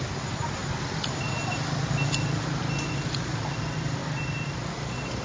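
A vehicle engine running steadily, with a faint reversing alarm giving short high beeps about every half to three-quarters of a second.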